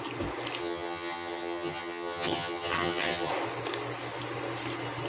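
Fork and hand stirring cut squid through beaten raw egg in a plastic tub: wet squelching with scattered clicks of the fork against the tub, a few louder clacks about three seconds in. A steady low hum underneath.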